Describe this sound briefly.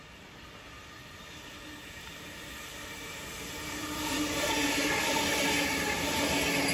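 A double-deck suburban electric train approaching and passing close by at speed. It grows steadily louder.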